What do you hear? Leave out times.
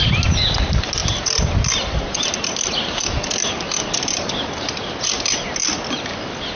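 Birds chirping and chattering in the trees.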